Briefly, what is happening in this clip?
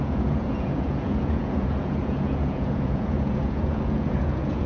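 Steady low mechanical hum of an underground metro station's machinery and ventilation, an even drone with a few fixed low tones that doesn't change.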